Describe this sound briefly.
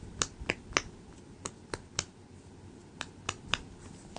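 Silicone pop-it fidget toy, its bubbles pressed in by fingers one after another.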